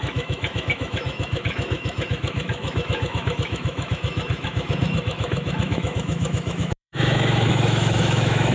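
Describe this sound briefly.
Motorcycle engine running.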